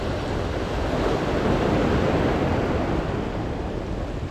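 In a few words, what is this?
waves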